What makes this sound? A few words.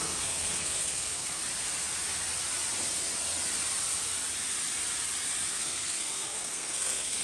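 hiss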